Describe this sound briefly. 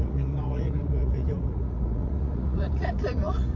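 Car driving along a road, a steady low engine and road rumble, with people's voices talking over it on and off.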